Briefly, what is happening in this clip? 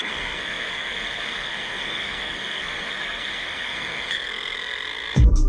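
Steady static-like hiss with a high whine, opened by a couple of clicks.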